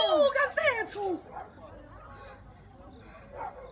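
A run of loud, high-pitched cries in the first second and a half, several of them sharply falling in pitch, followed by faint scattered sounds.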